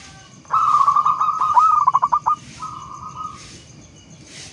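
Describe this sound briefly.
Zebra dove (perkutut) cooing.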